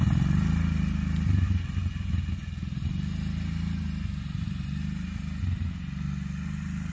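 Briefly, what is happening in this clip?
Kawasaki Brute Force 750 ATV's V-twin engine running as the quad drives past close by, fading as it rides off.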